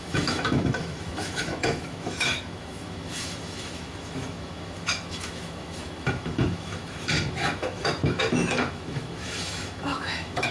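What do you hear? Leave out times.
Glazed Polish stoneware plates and dishes clinking and knocking against each other and on wooden shelves as they are lifted and set in place. The clatters come in scattered clusters.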